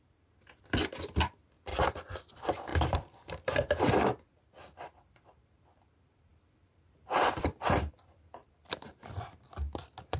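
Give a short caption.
Cardboard and plastic packaging of a chocolate-making kit being torn open and handled.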